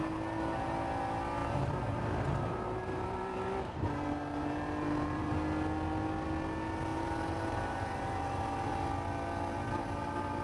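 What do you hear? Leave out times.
BMW race car engine heard from inside the cockpit under full acceleration.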